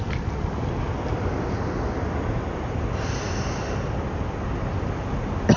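Steady rushing of river water over a rocky weir. A short, loud cry comes near the end.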